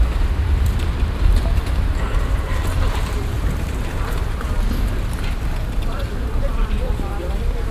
weekly market - cologne, pastor könn place, weekly market
marktplatz morgens, schritte auf nassemkopfsteinpflaster, kundengespräche, geldwechsel
soundmap: köln/ nrw
project: social ambiences/ listen to the people - in & outdoor nearfield recordings
4 June 2008